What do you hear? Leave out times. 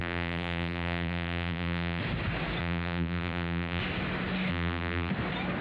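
Steady din of motor engines and traffic on a wet road, with a low engine hum underneath.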